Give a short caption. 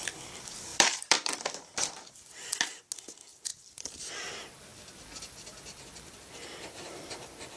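Short scratching strokes of a marker on paper and breaths close to the microphone.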